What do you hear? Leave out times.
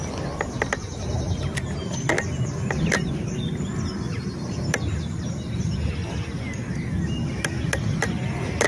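Open-field background with faint birdsong and a few scattered sharp clicks.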